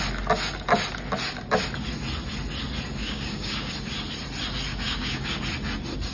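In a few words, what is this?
sponge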